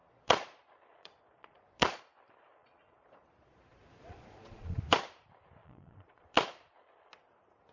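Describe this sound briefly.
Pistol shots fired one at a time at irregular intervals, about eight in all.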